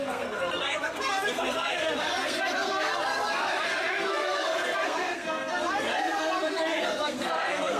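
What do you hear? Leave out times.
An angry crowd of men, many voices talking and shouting over one another at once, loud and unbroken.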